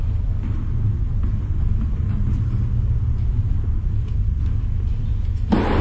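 Steady low rumble in a large indoor hall, with a few faint taps and clicks over it.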